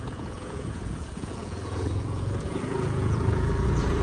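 Vehicle running on the road: a steady low rumble with road noise, growing a little louder toward the end.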